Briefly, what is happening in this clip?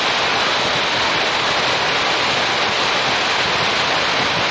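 Steady, loud rushing wind noise on an action camera's microphone at riding speed on a motorcycle, with no distinct events.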